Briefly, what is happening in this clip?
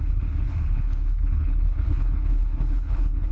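Wind rushing over a wing-mounted camera's microphone as a hang glider flies: a loud, steady low rumble of airflow, with a faint steady hum beneath it.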